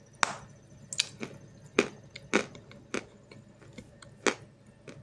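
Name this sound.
chalk chewing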